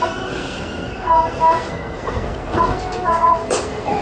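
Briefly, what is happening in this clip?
Onboard sound of a JR East E233-series electric train in a motor car.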